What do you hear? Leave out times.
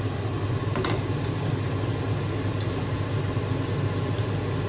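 Steady low mechanical hum, like a kitchen exhaust fan or appliance motor, with about six scattered clicks and knocks of utensils and peeled boiled eggs against a metal wok as the stew is stirred.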